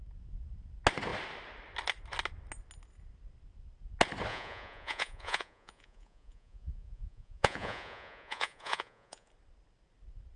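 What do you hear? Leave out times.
K98k Mauser bolt-action rifle firing 8mm Mauser.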